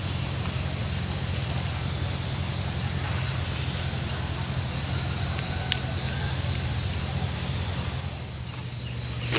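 Steady chirring of insects over a low, steady engine hum, with a few brief rustles near the end.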